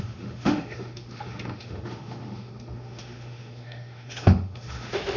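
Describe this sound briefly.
A hand digging into a bowl of Takis and Cheetos, giving irregular rustles and clicks.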